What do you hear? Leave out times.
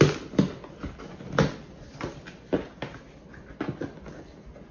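A mailed package being opened by hand: irregular crackling, rustling and scraping of packaging.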